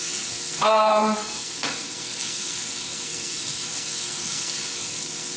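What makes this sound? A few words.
frying pan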